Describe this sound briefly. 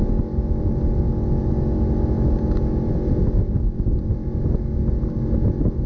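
Motorboat engine running steadily at speed, a constant drone over low rumble from the hull and water.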